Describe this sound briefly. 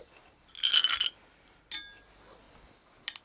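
Scattered small metallic clinks and clicks of hand fiddling with the valves on a rack of four carburettor vacuum-sync gauges, with the engine not yet running.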